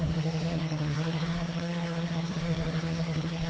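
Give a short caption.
Blade 350QX quadcopter's electric motors and propellers running steadily, heard up close from a camera on the airframe, as a loud whirring hum.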